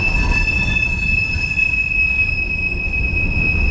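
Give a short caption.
Freight train of covered hopper cars rolling past close by: a steady heavy rumble of wheels on rail.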